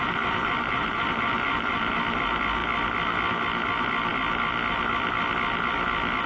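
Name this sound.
spinning top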